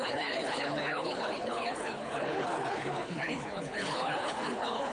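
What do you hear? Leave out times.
Many people talking at once in a large room: overlapping conversation with no single voice standing out.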